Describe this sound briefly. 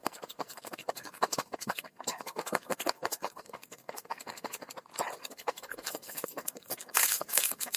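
Close-miked eating sounds: a person chewing curried chicken and rice with mouth clicks and smacks, and hands squeezing and mixing rice and curry, giving a run of irregular crackly clicks.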